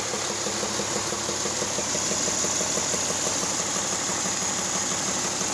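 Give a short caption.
1994 Caterpillar 3306DI turbocharged six-cylinder diesel engine idling with an even pulsing beat.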